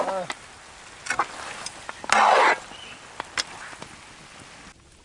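A metal ladle scraping through thick, dry turkey fry in a large wok: two loud scraping strokes, one at the start and one just over two seconds in, with a few light clicks of metal on the pan between.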